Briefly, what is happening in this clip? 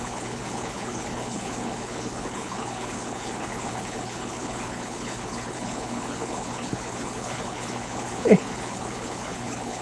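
Aquarium filter running: a steady rush of circulating water with a faint, even hum underneath.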